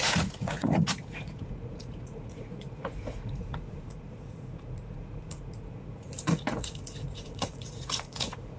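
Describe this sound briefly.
Plastic wrapping on a small camera box being torn and peeled off.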